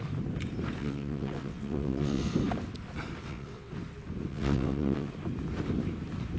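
Wind noise buffeting the microphone, with the footsteps and brushing of a walker moving along a grassy hill track and a few light knocks.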